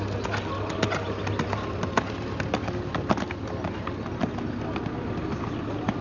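Horse cantering on a sand arena: a run of uneven hoofbeats, dull thuds with sharp clicks.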